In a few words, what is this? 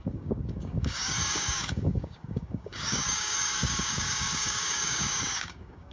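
cordless drill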